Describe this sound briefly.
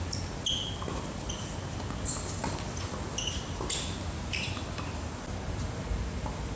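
Tennis ball being hit and bouncing during a rally on an outdoor hard court: a few sharp knocks.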